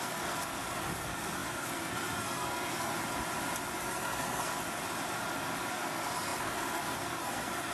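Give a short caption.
An engine running steadily at idle, with a steady high whine over it.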